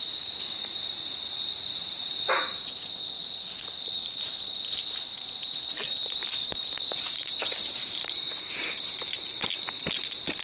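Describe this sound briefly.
Crickets chirping in a steady high trill throughout.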